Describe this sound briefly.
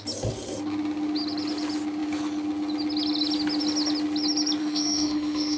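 Baby chicks peeping: a long run of rapid, high-pitched peeps with a few short breaks, over a steady low hum.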